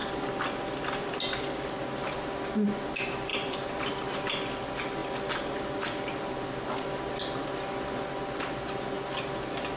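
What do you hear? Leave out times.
Close-up eating sounds.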